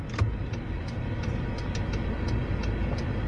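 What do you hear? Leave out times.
Low, steady engine and road rumble of a car moving slowly, heard from inside the car.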